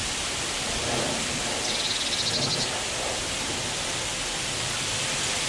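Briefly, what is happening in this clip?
Wind rustling the leaves of a tree overhead, with a low rumble of wind on the microphone.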